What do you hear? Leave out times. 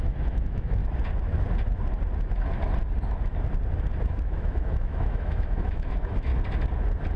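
A vehicle driving on a rough, narrow road, heard from a camera mounted outside on it: a steady low rumble of engine and tyres with wind on the microphone, and small knocks from the bumps throughout.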